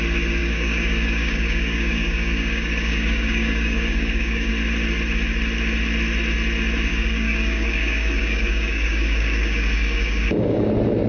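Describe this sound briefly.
XCitor paramotor trike's engine and propeller running steadily in flight, with its pitch drifting slowly in the first part.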